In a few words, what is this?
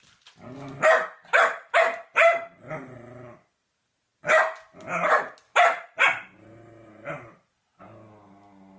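dog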